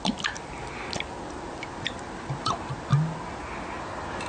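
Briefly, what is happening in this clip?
Thick tomato salsa squelching out of an upturned bottle squeezed by hand into a bowl of cream, with several sharp little clicks and pops.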